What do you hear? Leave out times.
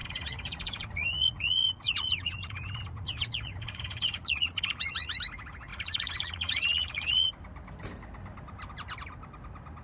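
Domestic canaries singing: a continuous run of rapid trills and chirps.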